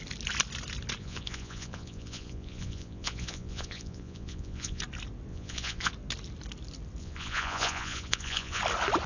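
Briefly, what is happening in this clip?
Wet mud squelching and slapping as hands pat and smooth it into shape, many short wet smacks.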